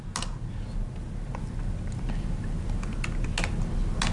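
Laptop keyboard keystrokes: a few scattered, sharp key clicks over a low steady hum.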